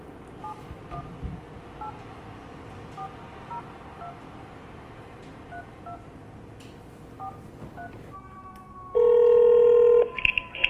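Smartphone keypad dialing tones: a string of about a dozen short two-note beeps, one per key, as a phone number is tapped in by hand. Near the end comes a louder steady tone lasting about a second from the phone as the call is placed.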